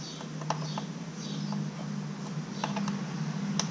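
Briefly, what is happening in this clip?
Scattered small clicks and light taps from handling small carburetor parts, with some faint rustling.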